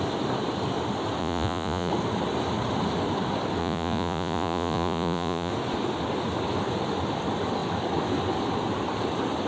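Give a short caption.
Steady rush of river water cascading over boulders in small waterfalls, with no breaks.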